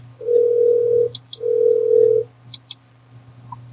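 Two steady low tones, each a little under a second long with a short gap between them, followed by a few faint computer-mouse clicks.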